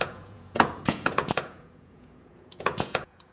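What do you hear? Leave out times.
Short clusters of clicks and clacks from a pneumatic trainer as a Bosch push-button 3/2 normally closed valve is pressed: it sends a pilot signal that shifts the control valve and drives the cylinder forward. There are four separate bursts of clicking.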